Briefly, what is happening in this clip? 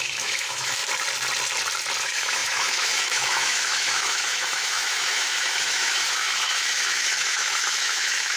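Pişi (cheese-filled dough pieces) frying in oil in a pan.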